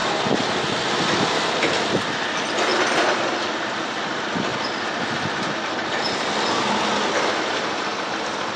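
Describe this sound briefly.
Forklift running as it drives across the yard, a steady mechanical noise with a few knocks and rattles.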